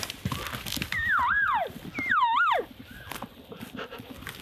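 Two cow-elk mews in quick succession, starting a little after a second in. Each is high and whining, dips, rises again, then slides steeply down.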